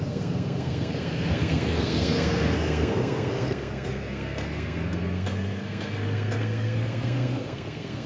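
Heavy truck diesel engine running under load as the wrecked chassis is towed off, its note rising in pitch in the second half as it picks up speed.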